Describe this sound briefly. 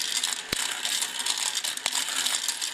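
Many plastic balls rolling and clattering along plastic marble-run tracks in a dense, continuous patter of small clicks.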